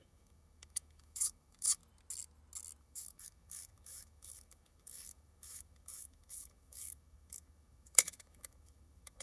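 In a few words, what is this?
ratchet wrench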